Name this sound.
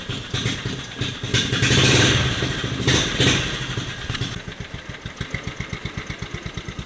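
lawn mower engine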